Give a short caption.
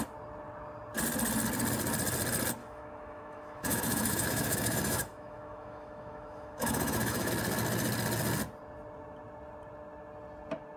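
Drill press running steadily.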